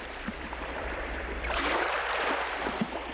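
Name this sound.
water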